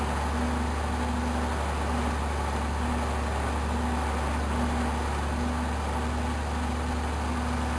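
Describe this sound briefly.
The engine of a 1961 Case 930 tractor running steadily as the tractor drives along, heard from the driver's seat close to the upright exhaust stack: a constant low drone with an even level.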